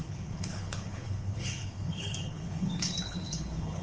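An egg being cracked against a stainless-steel mixer-grinder jar: a few scattered light clicks and taps over a low steady hum.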